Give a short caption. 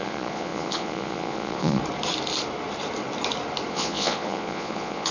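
Eating sounds at the table: wooden chopsticks clicking on a plate while picking up lettuce.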